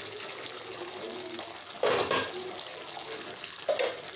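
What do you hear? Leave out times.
Chicken karahi gravy sizzling steadily in a steel kadai.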